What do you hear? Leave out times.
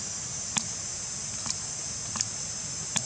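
Steady high-pitched drone of insects, with about ten sharp clicks scattered irregularly through it.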